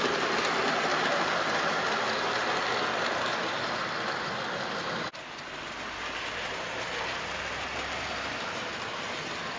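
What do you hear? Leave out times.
Model railway locomotives and carriages running on the layout's track.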